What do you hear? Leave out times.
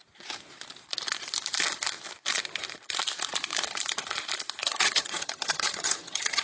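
Thin clear plastic sticker bag crinkling as it is opened and handled and the flake stickers are taken out. It comes in irregular bursts of rustling with short pauses between them.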